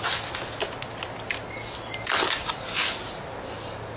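Hands working small plastic electrical plugs and parts in a motorcycle's wiring: a few light plastic clicks and two short rustling scrapes, over a faint steady low hum.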